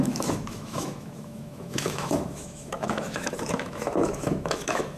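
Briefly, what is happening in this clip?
Cardboard phone box being handled: knocks, scrapes and rustles as the box and lid are moved and a smartphone is lifted out.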